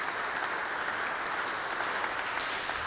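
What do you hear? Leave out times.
Audience applause. A few scattered claps come first.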